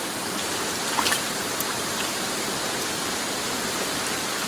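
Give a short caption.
Steady rush of a fast trout creek's flowing water.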